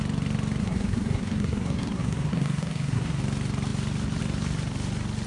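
Engine of a small wooden passenger boat running steadily under way, a constant low drone with water and wind noise over it.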